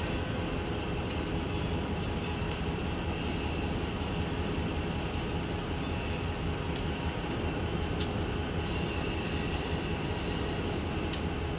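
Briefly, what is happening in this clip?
Freight train cars rolling past, with a steady low rumble.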